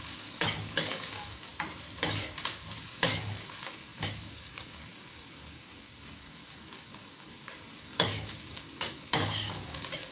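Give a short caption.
Small onions and green chilies frying in hot oil with a steady sizzle, being sautéed until golden brown.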